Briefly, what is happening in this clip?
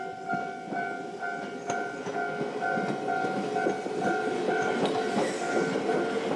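Japanese level-crossing warning bell ringing steadily and repeatedly while a Choshi Electric Railway train passes over the crossing, with a rumble and sharp clicks of wheels over the rail joints.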